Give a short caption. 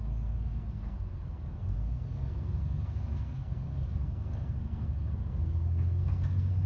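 VDL DB300 double-decker bus driving in traffic, heard from inside: a steady low engine drone that rises and falls with the driving, with scattered short clicks and rattles from the body.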